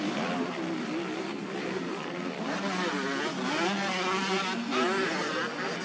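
Several motocross dirt bike engines revving up and down as the bikes race through corners, their pitches rising and falling over one another.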